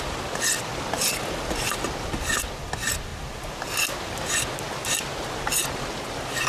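A large sawback knife blade scraping down a wet stick, about a dozen quick strokes roughly one every half second with a short pause midway, stripping off the wet outer wood to reach dry wood that will take a flame.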